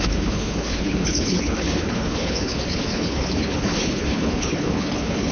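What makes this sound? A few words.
bird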